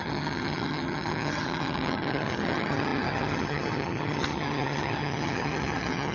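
Fire engine idling with a steady, dense rumble.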